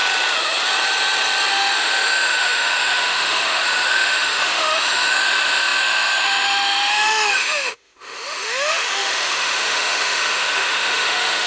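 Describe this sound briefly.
Echo DCS-5000 56V battery chainsaw cutting through logs at full speed, a steady high electric whine of motor and chain.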